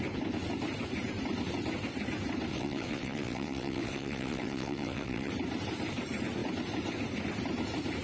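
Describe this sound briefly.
Long freight train of open-top freight wagons rolling past close by: the loud, steady rolling noise of steel wheels on the rails.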